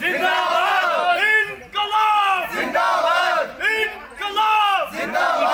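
A group of young men shouting slogans in unison, in short repeated phrases.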